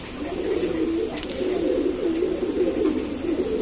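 Fantail pigeons cooing, many low coos overlapping with one another.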